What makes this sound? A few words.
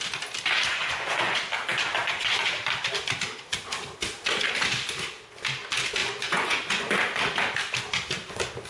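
dog claws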